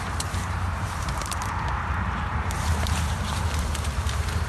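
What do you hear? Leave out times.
Footsteps and rustling in grass and brush, with scattered sharp clicks and crackles over a steady low outdoor rumble.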